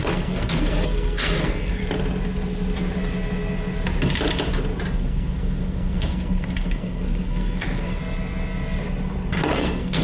refrath, lustheide, billigmarkt, leergutautomatenraum
noch nicht auf der google map sichtbar aber mittlerweile gebaut - uniformes gebäude einer billigmarktkette - hier klänge bei der leergutrückgabe im seperat dafür eingerichteten raum
soundmap nrw - social ambiences - sound in public spaces - in & outdoor nearfield recordings